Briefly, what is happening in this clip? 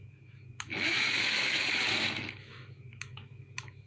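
Small brushed DC motors of a homemade RC car running.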